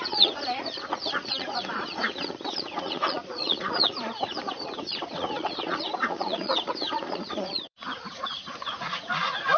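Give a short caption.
A flock of chickens and ducks feeding from basins of grain: continual hen clucking over many quick pecks and bill-snaps at the feed.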